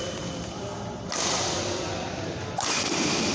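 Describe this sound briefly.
Badminton rackets striking a shuttlecock in a large hall: a light hit.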